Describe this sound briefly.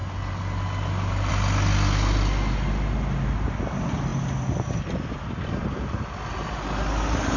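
Heavy diesel trucks, among them a truck-and-trailer unit and a loaded logging truck and trailer, driving past one after another with engines running and tyre noise on the road, loudest as each goes by close. The passes break off abruptly from one to the next.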